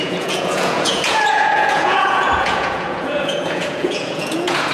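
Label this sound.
pelota ball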